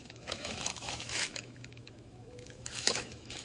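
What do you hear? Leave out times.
Thin plastic blind bag crinkling as it is handled, in several short rustles.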